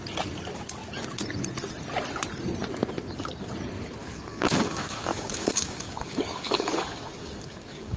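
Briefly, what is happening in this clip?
A hooked rohu splashing and thrashing at the water's surface.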